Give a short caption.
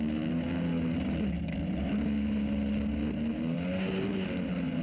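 Jon boat's jet-drive engine running under way at a steady pitch, easing off and picking back up briefly several times as the throttle is eased, with water rushing past the hull.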